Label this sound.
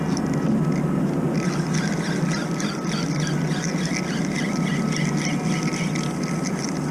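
fishing reel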